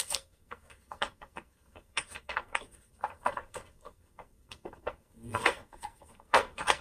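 Irregular clicks, knocks and light rattles of hands working loose the fan cover on the underside of a Sanitaire SC899 upright vacuum's base, with the sharpest knocks near the end.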